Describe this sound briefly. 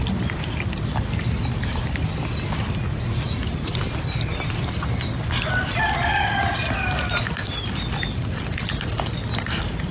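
Several cats biting and chewing at a raw chicken carcass, with sharp clicks of teeth on meat and bone here and there over a low steady hum. Faint animal calls come in behind.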